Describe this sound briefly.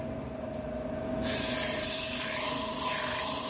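Sandpaper rubbing against wood turning on a lathe, a steady hiss over the lathe's steady hum.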